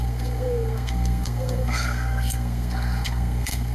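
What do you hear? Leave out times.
Small hard clicks and taps at irregular intervals as weight pieces are set and pressed into epoxy in the pocket of a pinewood derby car with a pick.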